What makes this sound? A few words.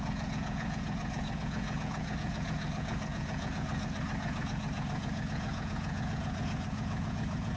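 diesel locomotive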